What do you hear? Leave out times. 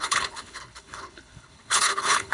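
Hands handling a plastic wiring connector and its wires on a mower's engine.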